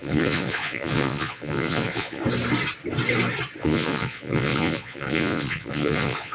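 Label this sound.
washing machine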